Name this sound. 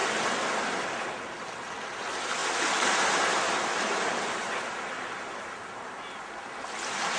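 ocean waves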